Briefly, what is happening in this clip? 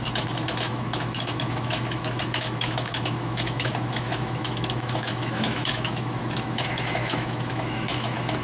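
Typing on a computer keyboard.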